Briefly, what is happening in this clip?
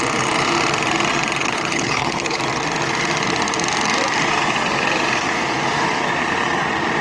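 Several go-kart engines running together as a pack of karts laps the track, a steady mixed engine drone.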